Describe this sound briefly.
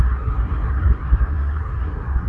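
Steady rush of flight airflow buffeting the microphone of a paraglider pilot's camera: a heavy low rumble with a hiss above it.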